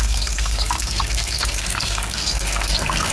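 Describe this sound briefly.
Water from a small submersible pump's spout splashing and trickling steadily into a turtle tank, with a low rumble underneath.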